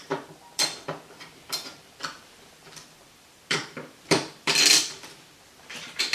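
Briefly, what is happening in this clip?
Irregular metallic clicks, taps and short scrapes of hands working inside a steel PC case while fitting a motherboard.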